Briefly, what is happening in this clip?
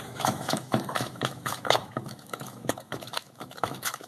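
A hand squishing and kneading blue glue-and-shaving-cream slime in a bowl.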